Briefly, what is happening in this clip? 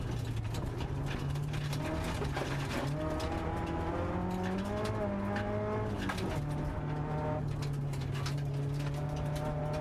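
Rally car engine heard from inside the cabin, revving up and dropping back over and over as it is driven hard through the gears on a gravel forest stage. Steady road and tyre noise runs underneath, with a constant crackle of stones and gravel striking the car.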